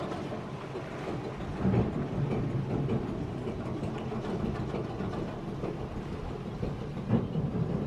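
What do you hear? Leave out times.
Inboard diesel engine of a small converted tugboat running slowly as the boat manoeuvres along the channel, a steady low drone.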